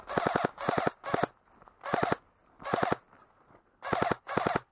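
Airsoft rifle firing about eight short full-auto bursts, each a fast rattle of shots, with short pauses between them.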